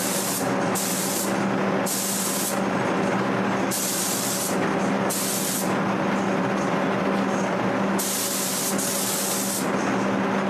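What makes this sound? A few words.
spray gun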